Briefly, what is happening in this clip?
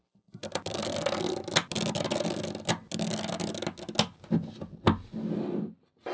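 Small magnetic balls clicking and rattling as sheets of them are slid, pressed and snapped together by hand. Runs of sharp separate clicks alternate with longer stretches of dense, rapid rattling, with short silent gaps between.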